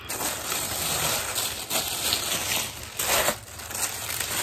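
Tissue paper rustling and crinkling as hands fold it back inside a shoe box, with a few brief louder swells.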